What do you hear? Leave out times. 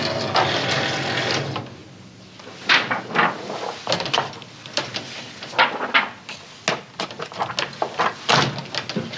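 Stiff X-ray film sheets being handled and clipped onto a light box viewer.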